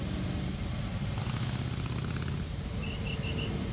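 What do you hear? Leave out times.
A large group of motorcycles, mostly Harley-Davidson V-twin cruisers, running together close by with a steady, loud, deep rumble. Now and then one or more engines are revved, so the pitch rises and falls.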